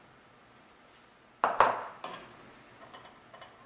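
Small handling clatter and clicks of metal parts and a grease tube as a stainless steel bolt is greased and set into the outboard's water pump cover: one sharp clatter about one and a half seconds in, then a few lighter clicks.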